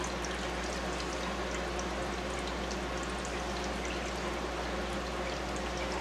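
Aquarium water steadily trickling and bubbling from the tank's air bubbles and filter return, with tiny bubble pops and a low steady pump hum underneath.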